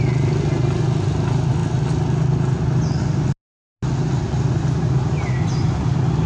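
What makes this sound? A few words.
engine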